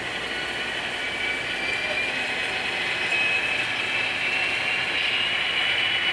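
HO-scale model diesel locomotive and freight cars running on the layout: a steady high whine that slowly rises in pitch and grows a little louder.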